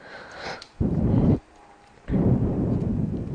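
Two bursts of rumbling noise on the microphone, a short one about a second in and a longer one of about a second and a half after it, with a few faint ticks in between.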